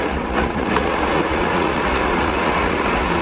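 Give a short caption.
Dirt-track sport modified's V8 engine running at racing speed, heard from inside the cockpit. The engine note rises and falls with the throttle.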